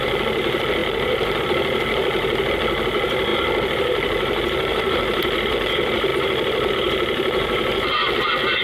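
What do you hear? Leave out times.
A powerboat's engine idling steadily with a low even hum.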